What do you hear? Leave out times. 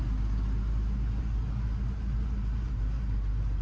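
1995 Ford F800 dump truck's engine running as the truck drives, heard from inside the cab.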